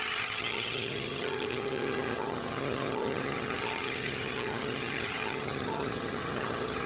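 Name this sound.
CNC router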